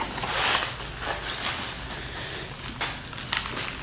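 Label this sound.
plastic wrap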